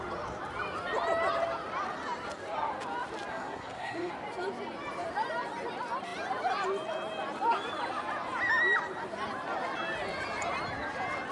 Cour, collège de Saint-Estève, Pyrénées-Orientales, France - Récréation, ambiance 1
Preneuse de son : Justine